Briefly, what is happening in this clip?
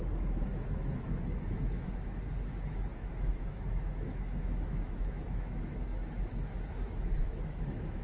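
Car driving, with a steady rush of road and tyre noise.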